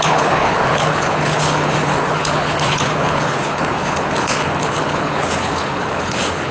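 Square of origami paper being folded and creased by hand: soft paper rustles and small clicks, with one sharper click a little past the middle, over a steady hiss and low hum.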